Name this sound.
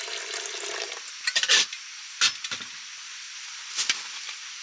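camping stove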